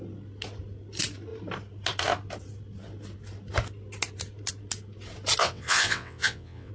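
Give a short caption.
Sharp clicks, snaps and taps of a plastic pencil box being handled: buttons pressed, the lid and pop-out drawers opened and shut, items set down.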